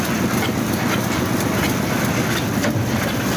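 Drum concrete mixer running: a steady machine drone with irregular clattering from the charge of gravel and concrete tumbling in the turning drum.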